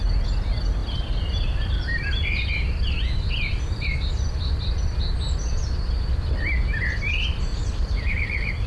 Piramida, Maribor - solstice meadow
early morning annual summer solstice variation of ”aleatory leaf novel”
Podravska, Vzhodna Slovenija, Slovenija, 21 June, 05:08